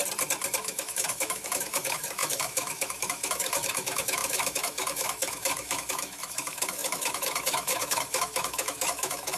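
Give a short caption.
Wire whisk beating an egg mixture in a stainless steel bowl.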